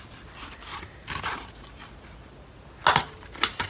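Paper strip and paper plate rustling lightly as they are handled, then a tiny stapler snapping shut through the strip and plate: a sharp, loud click about three seconds in and a second, softer click about half a second later. The little stapler takes a hard push to drive the staple.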